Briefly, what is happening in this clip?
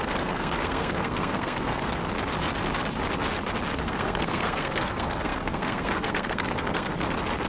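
Wind rushing over the microphone on a moving passenger train, over the train's running noise.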